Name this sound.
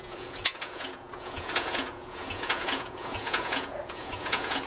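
starter-generator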